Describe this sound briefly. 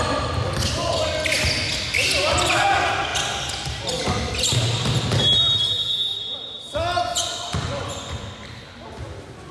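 Basketball being dribbled and bounced on a hardwood gym floor during play, amid voices talking and calling out in a large gymnasium.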